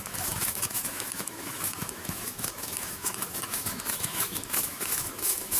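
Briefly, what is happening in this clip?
Footsteps through grass and forest undergrowth, with close rustling and crackling near the microphone.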